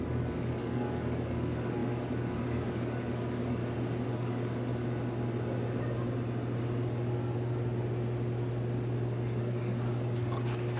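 Steady low electrical-mechanical hum of a refrigerated ice cream display freezer running, with an even whir over it; it cuts off suddenly near the end.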